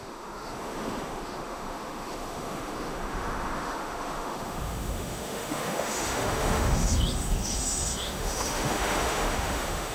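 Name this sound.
sea waves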